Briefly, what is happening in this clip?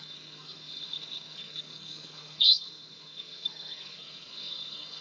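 Wild birds calling in the bush.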